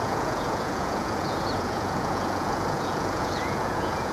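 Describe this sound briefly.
Steady, even vehicle rumble with a few faint, short bird chirps.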